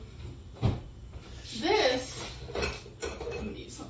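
Kitchen clatter as food is taken out of a fridge: a sharp knock about a second in, then light clinks and rummaging, with a short vocal sound near the middle.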